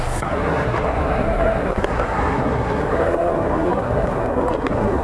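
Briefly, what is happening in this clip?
Road traffic on a city street: a steady, loud rush of passing cars.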